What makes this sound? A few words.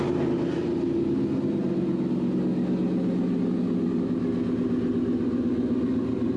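truck engine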